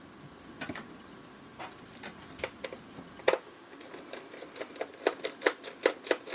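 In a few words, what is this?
screwdriver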